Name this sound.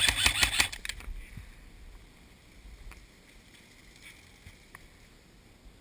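airsoft gun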